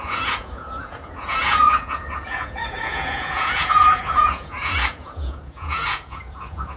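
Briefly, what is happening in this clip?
Chickens clucking.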